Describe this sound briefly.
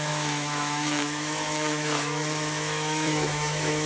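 Poulan Pro 25cc two-stroke string trimmer revving up from idle and held at high speed while cutting weeds.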